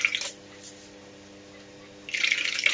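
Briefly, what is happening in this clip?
Paintbrush swished in a jar of rinse water, two short splashy swishes.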